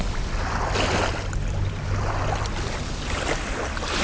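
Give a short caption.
Wind and lapping water, rising and falling in swells, over a steady low hum.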